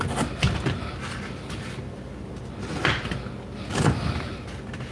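Crinkle-cut knife chopping through raw potato slices into thin strips, the blade knocking on the cutting surface. A few soft chops come first, then two sharper ones about three and four seconds in.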